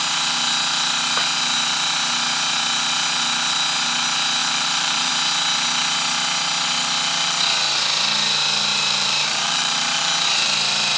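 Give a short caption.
Mini belt grinder running steadily with a high whine.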